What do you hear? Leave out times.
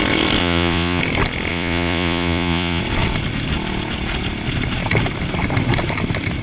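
Trail motorcycle engine running under way, its note rising and falling over and over as the throttle opens and closes, with a few knocks along the way.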